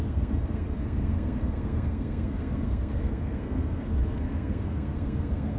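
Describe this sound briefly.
Steady low rumble heard inside the cabin of an Airbus A350-900 while it taxis, from its Rolls-Royce Trent XWB engines at taxi power, with faint steady tones over the rumble.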